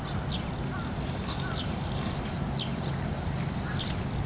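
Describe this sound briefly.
Birds chirping and calling over and over in short notes and quick falling whistles, over a steady low rumble.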